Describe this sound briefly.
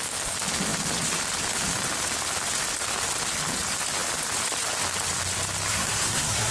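Steady rain falling on the leaves of an apple tree, a dense, even patter.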